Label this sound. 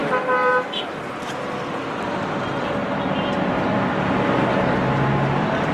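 traffic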